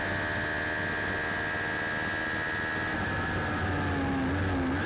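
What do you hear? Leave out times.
Suzuki Hayabusa inline-four motorcycle engine in an open race car, held at high revs down the straight with a loud rush of wind noise.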